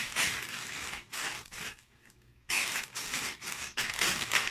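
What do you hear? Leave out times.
Sealed plastic bags of LEGO pieces being handled: plastic crinkling in irregular bursts with short pauses, and a couple of low thuds.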